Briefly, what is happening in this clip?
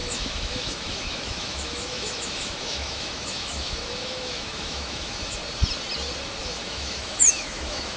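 Outdoor ambience of small birds chirping: short, high chirps scattered throughout over a steady background hiss.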